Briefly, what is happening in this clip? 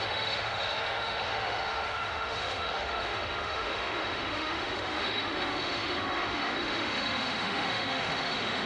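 Boeing 767's twin turbofan engines running as the jet taxis past: a loud, steady jet rumble and hiss with a thin high whine.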